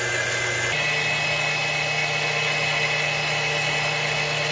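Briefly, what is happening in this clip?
Acra tool and cutter grinder grinding a small 4-40 socket head screw held in its spindle: a steady hissing grind with a high whine.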